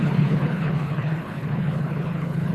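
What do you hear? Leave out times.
Chiltern Railways Class 68-hauled train with Mk3 coaches passing at speed.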